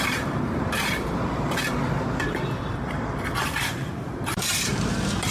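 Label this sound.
scraping tool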